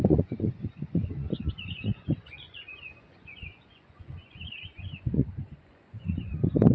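Small birds chirping and twittering in short scattered calls, over loud irregular low thuds and rumbles that grow heavier near the end.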